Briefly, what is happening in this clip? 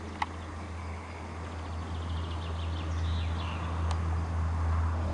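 Outdoor ambience: a steady low rumble that slowly grows louder.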